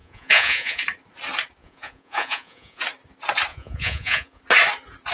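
Kitchen utensils scraping and rubbing: a string of a dozen or so short, separate strokes with brief gaps between them.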